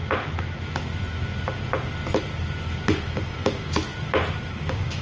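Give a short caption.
Metal spoon and fork clinking and scraping against a plastic food container while scooping up fried rice: about a dozen irregular sharp clicks.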